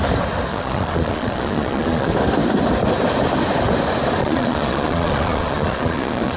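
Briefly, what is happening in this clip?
CN freight train's autorack cars rolling past, a continuous rumble of steel wheels on rail broken by irregular knocks as the wheels cross rail joints.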